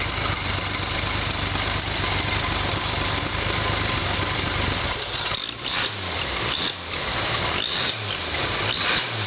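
Freshly rebuilt Hudson 308 Twin H-Power flathead straight-six running on a test stand during a break-in heat cycle; it runs smoothly, which the owner calls slick running. About halfway through, the engine note starts rising and falling in repeated surges, roughly once a second.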